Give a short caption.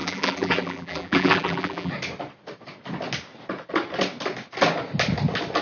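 A small white Maltese poodle close to the phone, making irregular, short noisy sounds as it moves and breathes.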